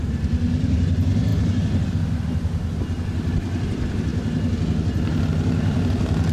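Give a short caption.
Diesel locomotive sounding its air horn, a chord of several tones, over the steady rumble of its engine.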